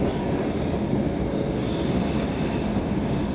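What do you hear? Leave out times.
Stockholm Metro C6 car running, heard from inside.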